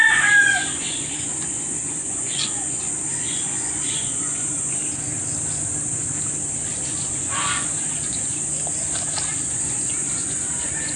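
A rooster crowing, loudest at the very start and trailing off about a second in; after that only a faint steady background.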